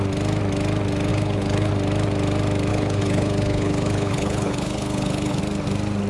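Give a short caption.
Gas walk-behind push mower's small single-cylinder engine running steadily while cutting grass.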